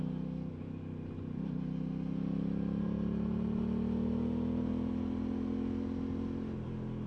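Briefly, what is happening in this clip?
Aprilia Tuono 660's parallel-twin engine under way on the road, heard from on the bike.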